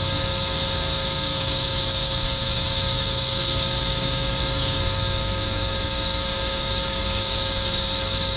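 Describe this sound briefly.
Steady chorus of 13-year periodical cicadas: a continuous high buzz that never lets up. Under it runs a steady electrical hum with a row of evenly spaced overtones, picked up by the VLF loop receiver.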